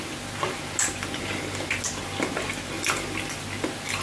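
Metal forks clicking faintly and irregularly against plates while eating, over a low steady hum.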